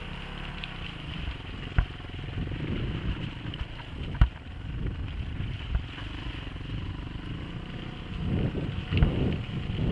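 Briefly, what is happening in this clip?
Suzuki DR350 trail bike's single-cylinder four-stroke engine running as it is ridden over a rutted, muddy dirt track, with occasional sharp knocks from the bike jolting over bumps.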